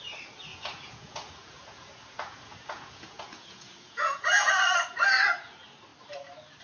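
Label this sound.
rooster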